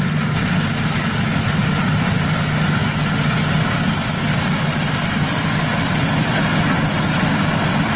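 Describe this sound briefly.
WD102PRO rice combine harvester running steadily while cutting and threshing rice, its engine and threshing machinery making a continuous hum.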